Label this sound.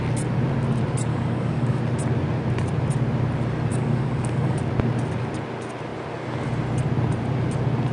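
squeeze bulb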